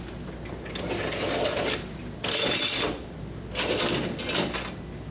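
A dishwasher's upper wire dish rack being slid off its slide rails and pulled out, rattling and scraping on the rails in a few short spells, loudest about two and a half seconds in.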